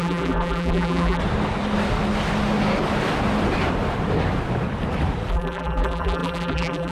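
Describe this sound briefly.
Steady rush of water in a log flume ride's channel, heard from the boat as it floats along.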